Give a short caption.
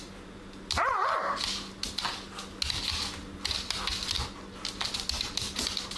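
Doberman's claws clicking and skittering on a laminate floor as he scrambles and slides after a laser dot.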